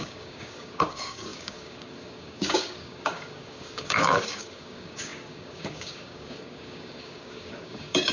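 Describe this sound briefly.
Large kitchen knife on a wooden cutting board, cutting and scraping vegetables: scattered single knocks of the blade on the board.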